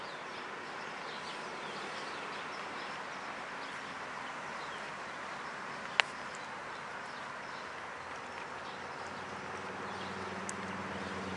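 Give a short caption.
Outdoor ambience beside a road: steady background noise with many short high chirps and ticks.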